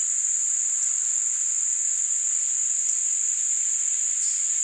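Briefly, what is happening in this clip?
Insects trilling in a steady, high-pitched chorus.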